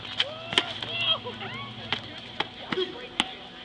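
Sharp slaps and snaps of strikes and blocks from a two-person kung fu set, about seven of them spread unevenly, with short voice sounds between them.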